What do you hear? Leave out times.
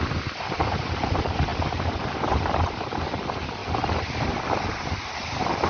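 Indus floodwater rushing through the Kotri Barrage in high flood, a steady rush mixed with wind buffeting the phone microphone.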